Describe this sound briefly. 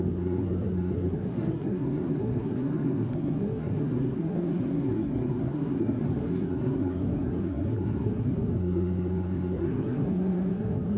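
Cabin noise of a Bombardier Dash 8 Q400 turboprop airliner in the climb, heard from a seat beside the wing.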